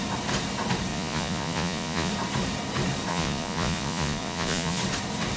Sound effects > Other mechanisms, engines, machines
A person starting a treadmill and running on it. Recorded with iPhone internal mic.